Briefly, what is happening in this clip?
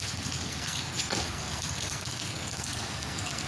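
Steady hiss of wet snow falling, with scattered light ticks.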